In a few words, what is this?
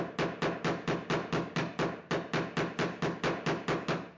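hammer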